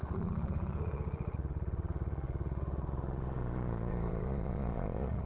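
Bajaj Dominar 400's single-cylinder engine running under way, its firing pulses plain; it revs up, rising in pitch, then drops suddenly about five seconds in, as at a gear change.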